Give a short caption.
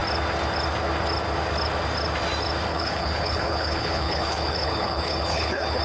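GP39 diesel locomotive and yard slug moving slowly past, their engine drone steady and low.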